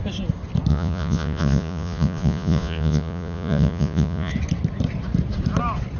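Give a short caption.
Footballs being kicked in a passing drill on grass: repeated sharp thuds of boots striking the ball at uneven intervals, with players' short shouted calls in between.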